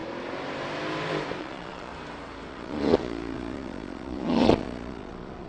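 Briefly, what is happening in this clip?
Mercedes ML63 AMG twin-turbo V8 through a Capristo valved exhaust.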